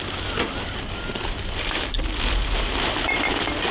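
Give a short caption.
Black plastic rubbish bag rustling and crinkling as it is handled. The crackling starts sparse.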